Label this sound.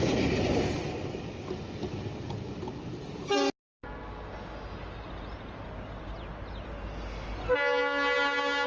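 diesel train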